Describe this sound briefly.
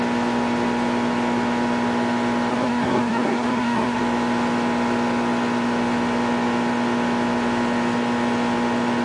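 Steady electrical mains hum: a low drone with several fixed higher tones that does not change.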